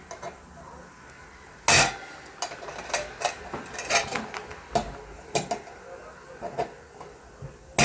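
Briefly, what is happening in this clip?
Small screwdriver and metal mini USB fan housing clicking and clinking against each other as the screwdriver is worked at a screw that won't turn. There are scattered light clicks.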